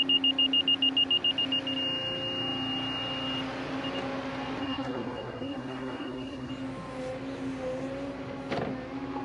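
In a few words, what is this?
laser receiver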